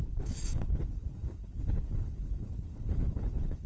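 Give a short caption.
Wind buffeting the microphone in a steady low rumble, with two short, high, wavering cries.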